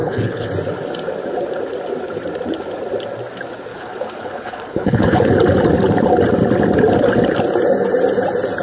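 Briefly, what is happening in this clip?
Scuba diver breathing underwater through a regulator.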